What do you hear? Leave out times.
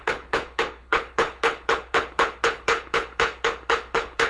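Small hammer pounding a leaf through a paper towel onto paper laid on a cutting mat, beating the plant's pigment into the paper.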